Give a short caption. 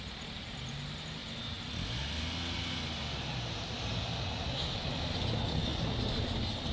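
Street traffic.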